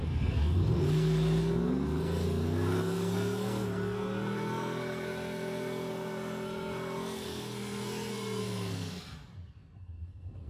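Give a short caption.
Pickup truck engine racing on a drag strip.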